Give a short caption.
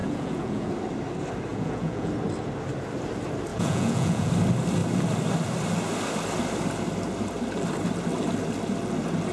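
Vaporetto water bus under way: its engine drones steadily while water rushes past the hull.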